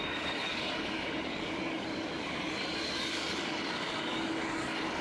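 Airbus airliner's jet engines running at taxi power: a steady rushing noise with a high whine held level throughout.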